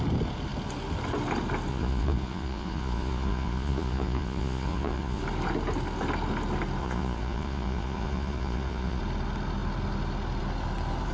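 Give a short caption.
Mustang 550z 5.5-ton mini excavator running steadily, its engine drone carrying a thin steady whine, as it works its boom and bucket.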